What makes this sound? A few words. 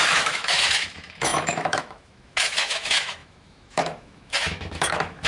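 metal parts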